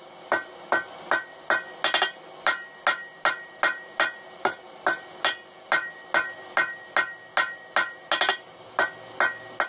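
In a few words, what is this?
hammer on anvil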